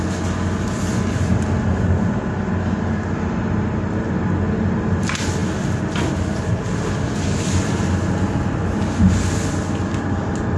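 Mobile crane's diesel engine running steadily, a low even drone with a constant hum, and a short knock about nine and a half seconds in.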